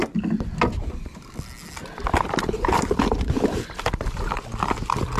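Hard plastic tackle box being handled and its lid pressed shut: a run of irregular plastic knocks and clicks over steady wind noise.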